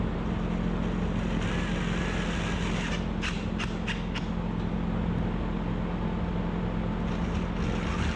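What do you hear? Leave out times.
Cordless drill drilling into the plastic roof panels of a tractor cab in three short whirring bursts.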